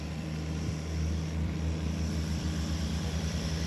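Diesel engines of two Ghazi 480 tractors running hard under full load as they pull against each other, a steady low drone.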